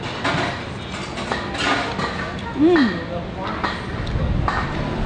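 Occasional light clinks of chopsticks and tableware against bowls and dishes while eating, with a woman's short 'mm' of appreciation about two and a half seconds in.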